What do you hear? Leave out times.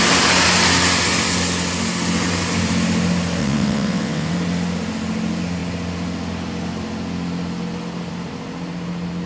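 Diesel multiple unit pulling away.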